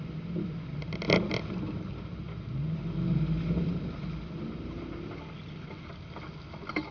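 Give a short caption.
Mercedes-Benz 230GE G-Wagen four-cylinder petrol engine running at low revs while crawling off-road over rough ground.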